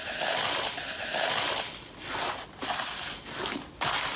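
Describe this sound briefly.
Hands squishing slime, making sticky clicks and pops.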